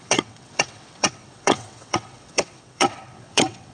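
Hatchet chopping into the end of a locust fence post to shape a point on it. The sharp strikes come in a steady rhythm of about two a second, some nine blows in all.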